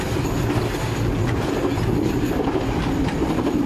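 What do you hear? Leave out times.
Passenger train running along the track: the steady noise of carriage wheels on the rails, with a constant hum, unbroken throughout.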